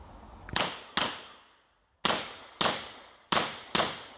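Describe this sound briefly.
Eight shots from a Smith & Wesson 929 revolver in 9x19 mm, fired in four quick pairs with short gaps between the pairs.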